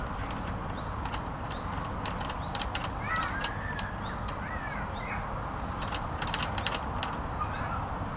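Small birds chirping over a steady outdoor hiss, with scattered short clicks that bunch up about a third of the way in and again just past the middle.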